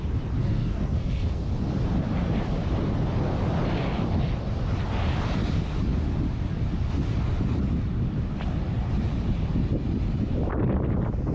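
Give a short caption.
Strong wind buffeting the microphone with a steady low rumble, over ocean surf breaking and washing up the beach.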